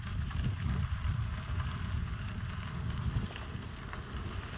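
Wind buffeting the microphone of a moving bicycle, with the tyres crunching and crackling over a gravel trail.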